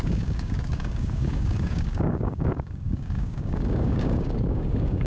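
Wind buffeting a helmet camera's microphone on a fast mountain-bike descent over dry dirt, mixed with the rattle of the bike and its tyres on the rough ground. A couple of sharper knocks come about two and a half seconds in.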